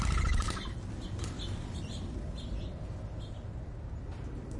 Winter birds at bird feeder, flying eating, calls, wide stereo spaced EM172s. Niagara-on-the-Lake.